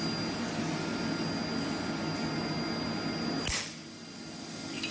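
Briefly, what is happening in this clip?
Capacitor-discharge stud welder firing an insulation pin onto a steel plate.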